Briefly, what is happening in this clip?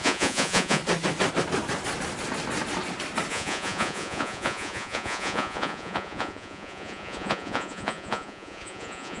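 Drummond LSWR T9 4-4-0 steam locomotive under steam, its exhaust beating in a rapid, regular rhythm as it passes with its coaches.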